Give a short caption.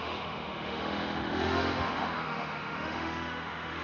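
An unseen motor vehicle's engine hums steadily.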